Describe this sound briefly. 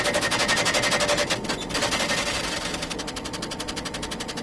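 Mechanical power hammer pounding a red-hot steel blade with a rapid, even run of blows, drawing out the blade.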